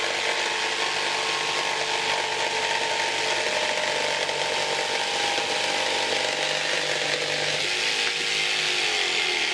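Mafell P1CC jigsaw running steadily as its Q-Nex blade cuts through 44 mm structural timber. The tone shifts slightly near the end.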